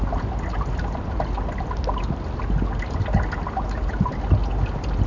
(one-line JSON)
{"title": "St Mary's Church, Swaythling, Southampton, UK - 035 Rainwater", "date": "2017-02-04 21:00:00", "latitude": "50.94", "longitude": "-1.38", "altitude": "10", "timezone": "GMT+1"}